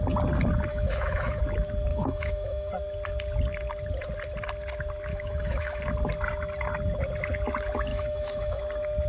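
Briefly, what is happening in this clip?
Hands sloshing and squelching through shallow muddy water and soft mud while groping for fish, with four sharp knocks standing out and a faint steady hum underneath.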